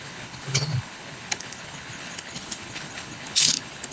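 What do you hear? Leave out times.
Metal tools being handled.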